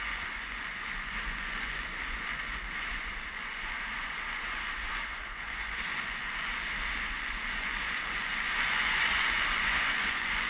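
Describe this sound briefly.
Snowboard sliding and carving over groomed snow.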